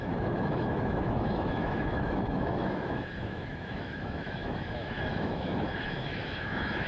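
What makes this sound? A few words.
jet engine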